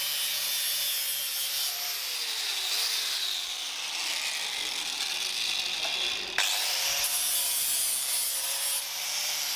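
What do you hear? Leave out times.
Power sander working over a car's metal body panels: a steady abrasive hiss over a motor hum whose pitch wavers.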